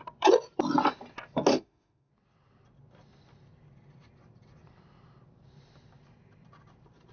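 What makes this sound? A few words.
power drill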